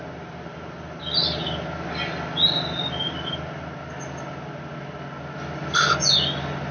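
Small birds chirping: short, high calls scattered through, over a faint steady low hum, with one sharp click about five and a half seconds in.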